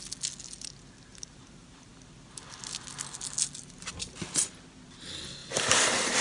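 Metal necklace chain and dangling charms clicking and clinking as they are handled, with a rustle near the end.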